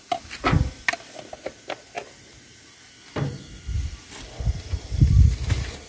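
Short clicks and knocks of steel utensils: a pot lid, a serving spoon and a steel plate being handled. In the second half there are dull low thumps among the clinks.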